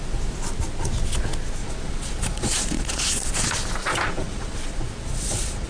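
Sheet of paper rustling as it is handled and turned over, with a sharp click nearly three and a half seconds in and a short swish near the end.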